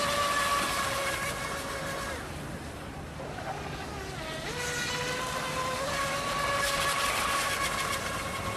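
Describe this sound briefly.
The radio-controlled Genesis catamaran's Leopard 3660 brushless motor on 5S, whining at a steady high pitch as the boat planes at speed.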